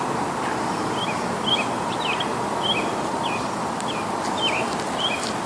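A songbird chirping, a run of short high notes repeating every half second or so from about a second in, over a steady outdoor hiss.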